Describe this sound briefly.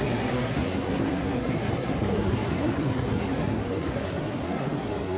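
Ocean surf washing on a sandy beach, a steady, even rush of waves with no breaks, and wind on the microphone.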